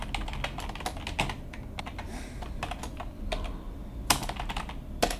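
Typing on a computer keyboard: irregular key clicks, with a couple of louder keystrokes near the end.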